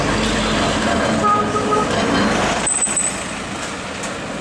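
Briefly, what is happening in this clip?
Street traffic: a Mitsubishi box truck drives past close by.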